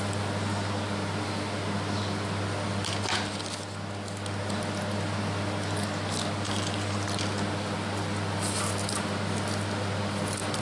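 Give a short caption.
Paper and plastic earphone packaging handled by hand, giving scattered light clicks and rustles.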